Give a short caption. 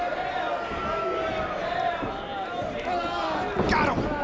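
A wrestling arena crowd shouting and yelling.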